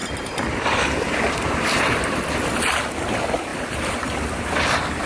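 Wind buffeting the microphone over open sea, a steady low rumble, with several short washes of water splashing against a concrete breakwater.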